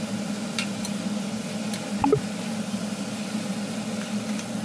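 A spoon stirring green beans and masala in a metal pressure cooker over low sizzling, with a few light clicks of the spoon against the pot.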